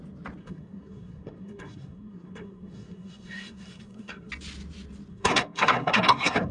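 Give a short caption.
Metal clattering and knocking from a floor jack being worked under the front of a car to raise it slightly.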